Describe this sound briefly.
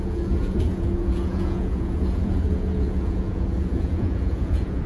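Tatra KT4D articulated tram running, heard from inside: a steady low rumble with humming tones that shift in pitch as it moves.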